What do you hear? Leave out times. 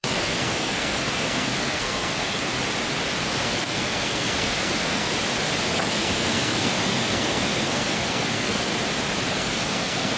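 Sustained 40–50 mph wind rushing steadily through conifer treetops, a constant even hiss without distinct gusts or lulls.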